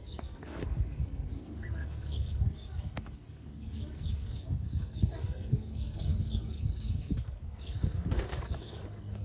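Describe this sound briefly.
Small birds chirping and peeping over and over in short, high calls, with rustling and a few soft knocks.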